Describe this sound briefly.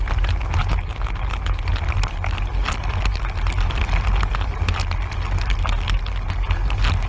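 Dishwasher wash cycle heard from inside the tub: the circulation pump hums low and steady while the spray arm throws water that hisses and splashes against the racks and walls.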